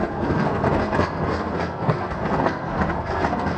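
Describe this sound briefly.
Gemini roller coaster train rolling along its track, heard from on board as a loud, continuous clatter of wheels on rails.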